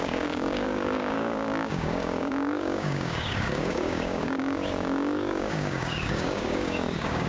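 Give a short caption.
KTM 350 SX-F motocross bike's single-cylinder four-stroke engine under way, revving up and dropping back again and again, heard from a camera mounted on the bike.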